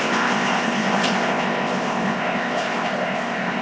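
Thermomix TM6 running its blades at speed 5, chopping chunks of leek, onion, garlic, carrot and potato for a five-second chop. It makes a loud, steady whirring, chopping noise with a constant low motor hum.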